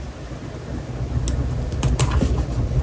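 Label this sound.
paper handling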